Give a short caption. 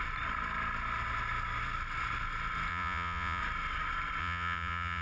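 Motorcycle engine pulling away from a stop.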